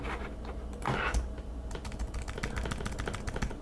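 Rapid keystrokes on a computer keyboard, deleting a line of code, with a sharper, louder click near the end.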